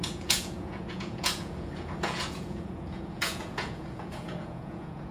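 Sharp clicks and knocks of cables, connectors and parts being handled inside a desktop computer case as the connections are checked and pressed home, about five at uneven intervals over a steady low hum.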